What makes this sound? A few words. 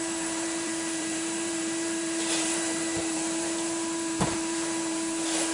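vacuum cleaner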